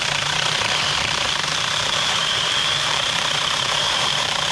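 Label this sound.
chainsaw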